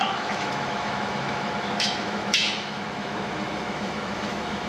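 Forklift engine idling steadily, with a few short, sharp knocks over it: one at the start and two more about two and two and a half seconds in.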